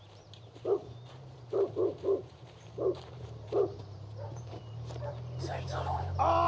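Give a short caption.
A low, steady drone under a string of short, sharp, distant barks that come at uneven intervals.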